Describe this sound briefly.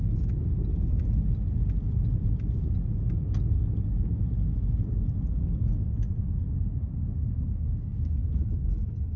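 Road noise inside a moving car's cabin.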